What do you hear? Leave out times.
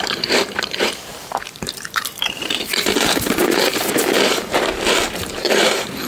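Close-miked crunching and chewing of Lay's potato chips.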